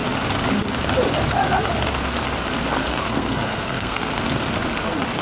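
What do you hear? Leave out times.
A brush fire crackling: a steady hiss with scattered pops and snaps.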